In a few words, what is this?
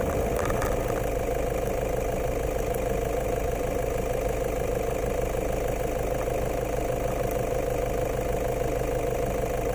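motor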